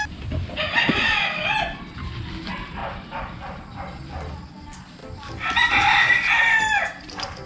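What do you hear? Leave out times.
Two long bird calls.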